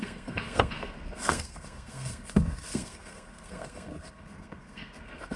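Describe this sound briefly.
Irregular clicks, knocks and rustling of plastic car interior trim and cable being pried and pulled by hand at the top of a tailgate opening.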